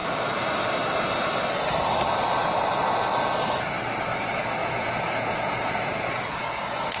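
Heat gun blowing steadily while shrinking blue heat-shrink crimp terminals on wiring, cutting off with a click near the end.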